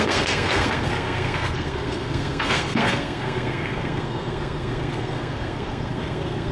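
Rustling and crackling of a paper towel wrapping being handled, with several sharp crackles in the first second and a louder sharp one about three seconds in, over a steady low background hum.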